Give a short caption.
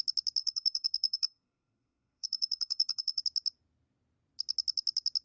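Loxoblemmus doenitzi, the angular-headed field cricket, singing at 29 °C.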